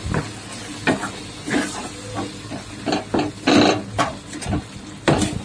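Spatula stirring and scraping grated sweet potato in milk in a kadhai, a string of irregular swishing strokes against the pan, over a faint sizzle from the hot milk.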